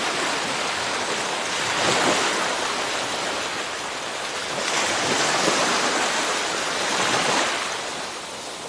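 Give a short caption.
Small waves breaking and washing onto a sandy shore.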